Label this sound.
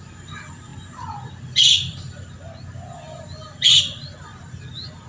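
birds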